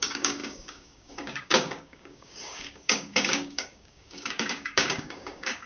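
Toy model cars being handled and moved on a plastic multi-level toy parking garage, giving irregular light clicks and knocks as they touch its plastic decks.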